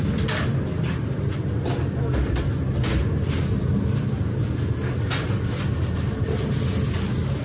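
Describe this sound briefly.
Steady low mechanical rumble of commercial kitchen equipment.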